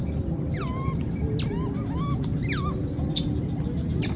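Several short, squeaky animal calls, each dropping in pitch, come in quick succession from about a half to two and a half seconds in. A couple of sharp clicks follow. Both sit over a steady low rumble and a thin, high, steady whine.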